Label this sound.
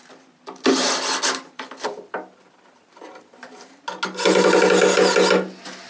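wood scraping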